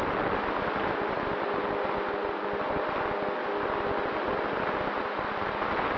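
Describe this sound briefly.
Onboard sound of a radio-controlled Cessna 188 model in flight: a loud, steady rush of propeller and wind noise with a faint steady motor tone.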